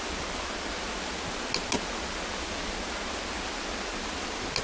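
Computer mouse clicking: three pairs of sharp clicks, at the start, about one and a half seconds in and about four and a half seconds in, over a steady faint hiss.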